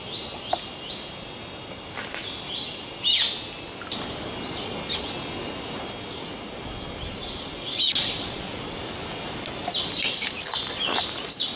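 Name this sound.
flying fox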